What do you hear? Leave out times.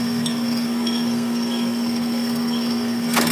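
Crickets chirping at night, with a continuous high trill and short, irregular chirps over a steady low hum.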